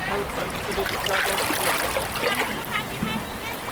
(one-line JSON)
{"title": "椰油村, Koto island - Sound tide", "date": "2014-10-28 15:36:00", "description": "Small port, Sound tide\nZoom H2n MS +XY", "latitude": "22.05", "longitude": "121.51", "altitude": "12", "timezone": "Asia/Taipei"}